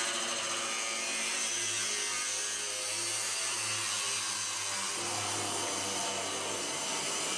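Angle grinder cutting through the steel wall of a 250-gallon home oil tank, running continuously with its motor hum wavering in pitch as the disc bears on the metal.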